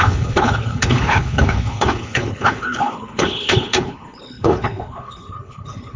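Steel ladle knocking and scraping against a small frying pan as chopped vegetables are stirred while they fry: a dozen or so irregular sharp clinks. Under them runs a steady low hum that fades about four and a half seconds in.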